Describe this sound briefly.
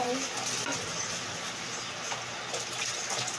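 Water poured from a dipper splashing over plastic containers in a stainless-steel sink as they are rinsed.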